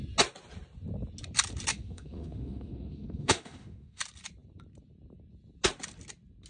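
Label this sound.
shotgun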